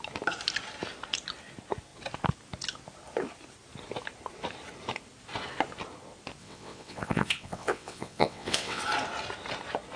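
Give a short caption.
Close-miked eating sounds: dragon fruit being bitten and chewed, with many small irregular clicks and crunches.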